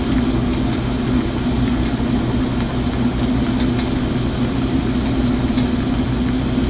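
Shrimp and mushrooms sizzling and simmering in their juices in a frying pan: a steady faint hiss with scattered small pops, over a steady low hum.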